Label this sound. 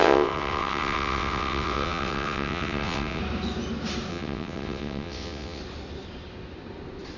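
train horn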